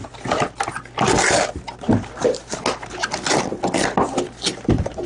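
Hands rummaging inside a cardboard box of trading-card packs. Scattered cardboard knocks and scrapes, with a longer crinkling rustle about a second in.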